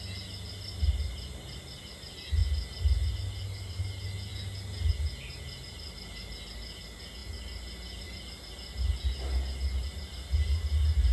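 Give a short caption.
Insects chirping in a steady, evenly pulsing high chorus.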